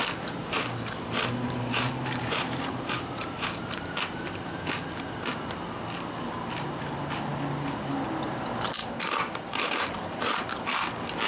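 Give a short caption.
Lay's Kettle Cooked Lattice Cut potato chips being bitten and chewed, with sharp crunches coming in three runs of quick bites and quieter chewing between them.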